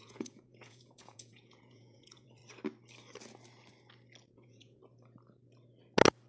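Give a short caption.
Close-up crunching and chewing of powdery freezer frost and crushed ice, in bursts of crackly crunches with pauses between mouthfuls.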